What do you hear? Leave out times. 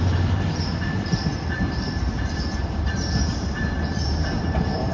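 Amtrak passenger train passing slowly.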